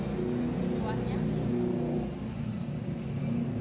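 A loud steady low hum with shifting pitched tones, and a woman's brief 'oh' about a second in.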